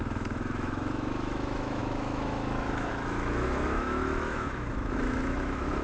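Kawasaki KLR 650's fuel-injected single-cylinder engine running as the bike is ridden, a steady loud engine note that rises and falls a little about halfway through.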